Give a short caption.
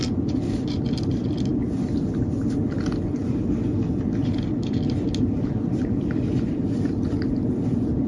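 A cat chewing dry kibble: irregular, crisp crunches scattered through, over a steady low background hum.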